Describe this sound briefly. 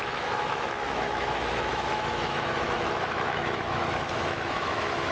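Steady engine noise with several held tones and no distinct events, level throughout.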